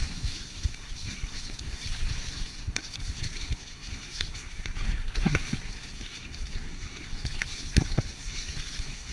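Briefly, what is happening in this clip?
Kona full-suspension mountain bike riding fast down a dirt singletrack: a constant rumble of wind on the microphone and tyres on the trail, with frequent knocks and rattles from the bike going over bumps.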